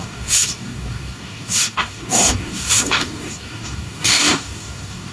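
Ballpoint pen writing on paper: a handful of short, faint scratches with gaps between them, the loudest about four seconds in.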